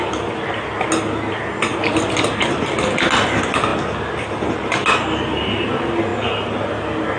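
A thin metal rod swirled through chopped banana stem in water in a glass bowl, clicking and tapping against the glass in an irregular run of strikes, the loudest about three and four and a half seconds in. The rod is being turned to wind up the stem's stringy fibres.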